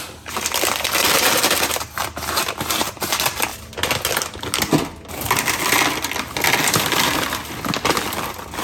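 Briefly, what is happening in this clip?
Plastic packaging and containers crinkling and clattering as frozen food is handled.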